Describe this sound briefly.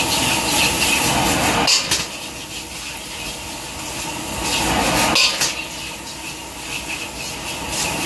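A stove runs with a steady roar under a hot carbon-steel wok.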